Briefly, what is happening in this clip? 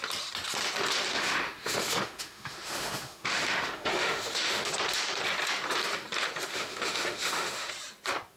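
Sheets of paper being handled on a workbench: crisp rustling and scraping with many small clicks, coming in stop-start bursts.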